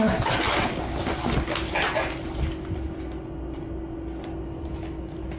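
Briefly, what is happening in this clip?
A dog moving about in an empty collapsible plastic dog pool.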